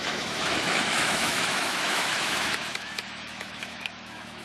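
Small waves breaking gently and washing up a sandy beach: a wash of surf that swells within the first second and falls away suddenly about three seconds in.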